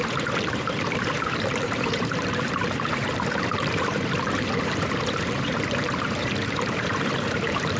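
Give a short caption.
Shallow rocky stream flowing and trickling over stones: a steady babble of many small splashes.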